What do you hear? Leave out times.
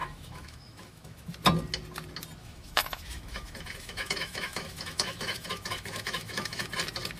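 Scattered metal clinks, taps and knocks as a new wheel hub and bearing assembly is worked onto the steering knuckle and its bolts are handled and threaded in.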